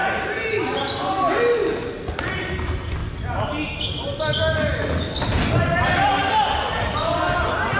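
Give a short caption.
Dodgeballs being thrown and bouncing off the gym floor in a string of sharp smacks, with players shouting over one another, echoing in a large gymnasium.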